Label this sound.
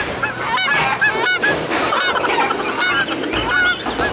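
honking calls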